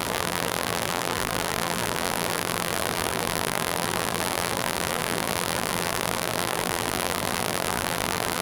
茅埔坑溪, 茅埔坑溼地公園 Puli Township - sound of water streams
sound of water streams
Zoom H2n MS+XY